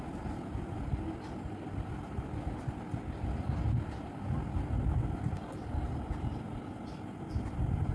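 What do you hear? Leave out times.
Soft cloth rustling as clothes are folded by hand, over a steady low rumble of room noise.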